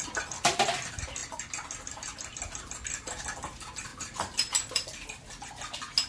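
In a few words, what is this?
whisking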